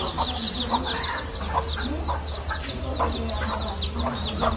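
A brood of baby chicks peeping without pause in quick, high, falling chirps, with a mother hen's short, low clucks among them.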